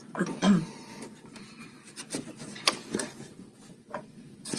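BERNINA sewing machine stitching slowly in stop-start runs, its needle mechanism clicking irregularly over a faint motor hum.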